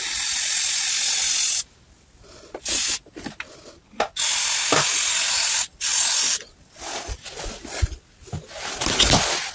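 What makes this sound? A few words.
spray can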